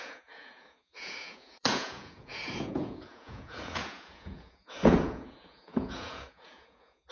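Short, quick, breathy gasps close to the microphone, broken by a few sharp thumps of handling noise; the loudest thumps come about one and a half and four and a half seconds in.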